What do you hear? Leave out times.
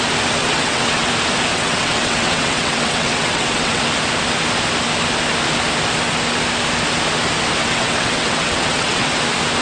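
Steady cabin noise of an aircraft in flight: an even rush of air and engine noise with a faint low hum.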